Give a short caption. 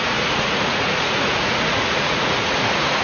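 Steady rush of a tall waterfall and white-water cascades over rocks.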